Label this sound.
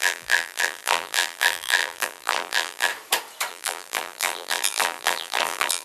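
knife chopping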